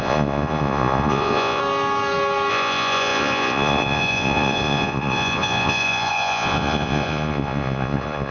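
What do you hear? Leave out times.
Convoy of lorries driving past below with steady engine and tyre noise.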